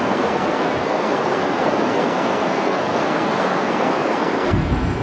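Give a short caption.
Steady hiss of small waves washing in over a flat, wet sandy beach.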